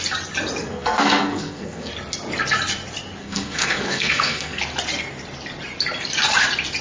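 Water sloshing and dripping as hands rinse grass carp head and bone pieces in a porcelain bowl of water, in irregular small splashes, the loudest about a second in. The washing draws the blood out of the fish head and bones.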